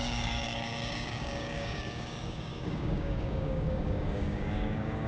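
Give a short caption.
Radio-controlled model warbird's engine and propeller running at power, its pitch sliding up and down as the plane takes off and flies past.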